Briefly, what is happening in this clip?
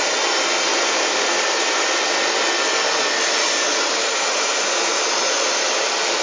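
A Bavelloni CR 1111 glass edging machine running.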